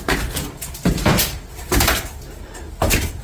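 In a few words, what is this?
footsteps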